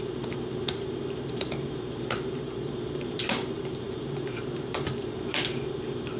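Pembroke Welsh Corgi gnawing a hard Himalayan cheese chew: scattered sharp clicks of teeth cracking on the hard stick, about five of them, the loudest near the middle, over a steady low hum.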